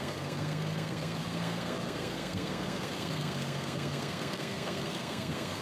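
A car's engine hums low and steady with road noise, heard from inside the cabin while driving slowly on wet streets in the rain, under a steady hiss of rain and tyres on wet pavement.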